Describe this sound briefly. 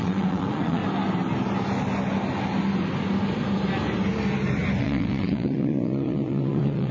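Rally cars driving past one after another, their engines running loud.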